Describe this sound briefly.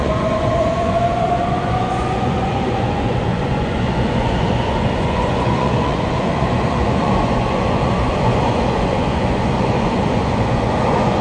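Taiwan Railway EMU3000 twelve-car electric multiple unit pulling out of the station and accelerating past, its running noise growing steadily louder.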